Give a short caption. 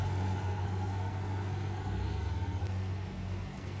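Heavy diesel engines of a dump truck and a bulldozer running steadily with a deep low drone.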